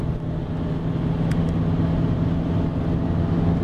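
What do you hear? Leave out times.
Vehicle engine and tyre noise heard from inside the cab while driving at motorway speed: a steady drone with a low engine hum that shifts in pitch a couple of times.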